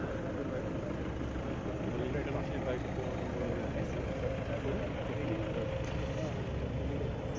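Indistinct voices of several people talking over a steady low outdoor rumble.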